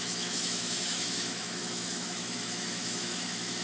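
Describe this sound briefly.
Blast cabinet nozzle firing 60-grit aluminum oxide at about 80 PSI: a loud, steady hiss of air and abrasive stripping the solder mask off a circuit board.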